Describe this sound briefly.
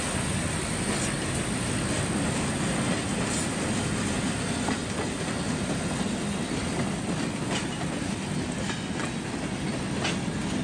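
Freight train cars, tank cars and covered hoppers, rolling past: a steady rumble of steel wheels on rail, with clicks as the wheels cross rail joints.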